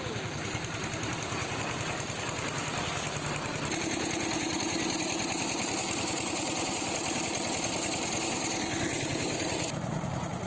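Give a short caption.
A loud engine running steadily, with a lot of rushing noise.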